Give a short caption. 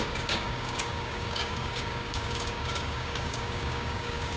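Scattered light clicks and taps of small items being handled, a handful of them at irregular intervals, over a faint steady hum.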